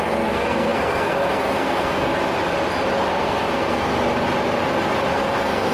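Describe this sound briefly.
Coconut-charcoal briquette extruder running.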